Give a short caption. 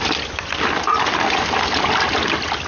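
Water splashing and trickling in irregular bursts, with scattered small splashes and drips.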